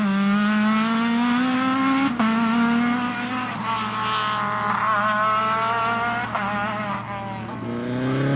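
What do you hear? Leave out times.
Rally car engines revving hard as several cars drive past one after another, the pitch climbing through each gear and dropping at every gear change.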